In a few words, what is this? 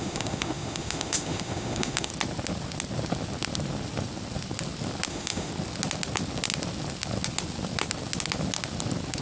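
squirrel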